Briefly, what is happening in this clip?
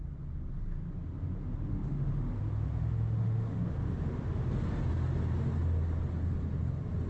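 Passing road traffic.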